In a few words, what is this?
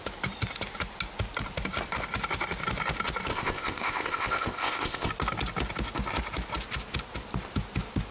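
wood knocking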